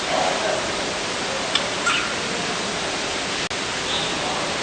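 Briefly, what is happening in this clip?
Steady hiss of an indoor aviary's room ambience, with faint scattered chirps and distant murmurs.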